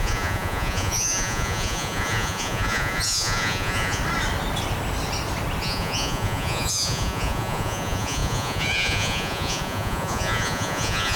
Currumbin QLD, Australia - Morning sounds in the garden
This was recorded in my garden in the morning in March. It was a warm, slightly overcast & windy morning. Birds, kids walking to school, traffic, wind chimes and a moth flying passed the microphone at 1:42 and 1:48. Recorded on a Zoom H4N.
27 March 2015, 08:45